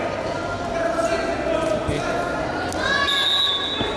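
Voices calling out in a large, echoing sports hall, over dull thumps of wrestlers' feet and hand-fighting on the mat. A sharp click comes just before a higher, held call near the end.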